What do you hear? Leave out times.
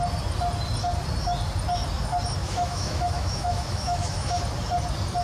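Outdoor wildlife ambience: insects shrill steadily at a high pitch.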